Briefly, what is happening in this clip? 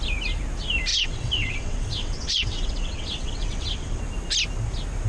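Small songbirds chirping.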